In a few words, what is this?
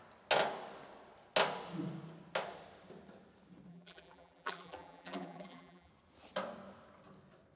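impact driver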